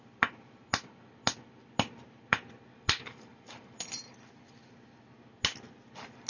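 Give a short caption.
Flintknapping: an antler billet striking the edge of a cortex-covered flint nodule, the early percussion stage of shaping a Clovis point.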